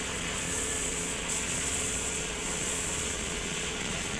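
A steady machine hum with a continuous hiss over it that swells and dips now and then.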